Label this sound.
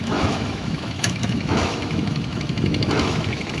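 boat engine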